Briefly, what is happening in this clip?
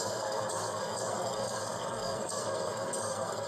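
Insects chirping in a steady, even, high-pitched rhythm.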